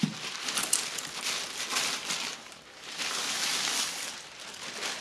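Thin plastic bag crinkling and rustling as an EV charger wrapped in it is worked loose and lifted out of a cardboard box, easing off briefly about halfway through.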